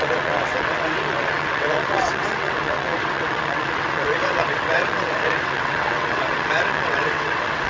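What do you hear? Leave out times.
A fire engine's engine idling, a constant steady hum, with faint voices of people talking over it.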